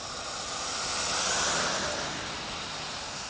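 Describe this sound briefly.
A car passing on a wet, slushy road.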